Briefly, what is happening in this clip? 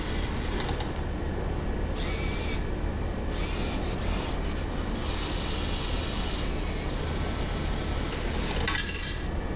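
Popiah vending machine running with a steady low hum while it dispenses a wrapped roll.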